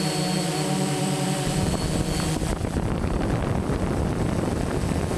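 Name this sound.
drone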